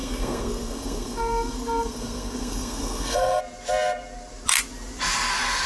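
A steam locomotive's chime whistle gives two short toots, then a single loud camera shutter click, with two short beeps a little before the whistle.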